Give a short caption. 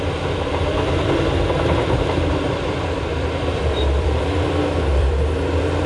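Heavy diesel engine of a Shantui crawler bulldozer running steadily while working, gradually getting louder.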